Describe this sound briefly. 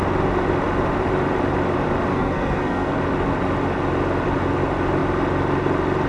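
Motorcycle engine running at cruising speed in a road tunnel.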